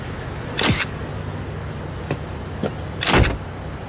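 Two shutter releases of a film SLR camera, about two and a half seconds apart, the second louder and heavier, over a steady low hum.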